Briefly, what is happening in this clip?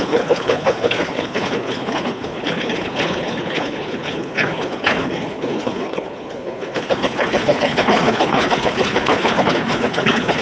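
Narrow-gauge steam train, the George England 0-4-0 saddle tank Welsh Pony working a slate and goods train: quick, even exhaust beats with wagon wheels clicking over the rail joints.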